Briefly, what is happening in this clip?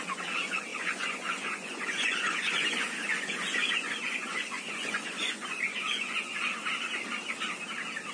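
A large flock of 13-day-old Venky's broiler chicks peeping together in a dense, steady chorus of high chirps, with a few louder cheeps standing out now and then.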